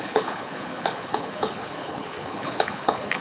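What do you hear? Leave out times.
Pileated woodpecker pecking at a tree trunk.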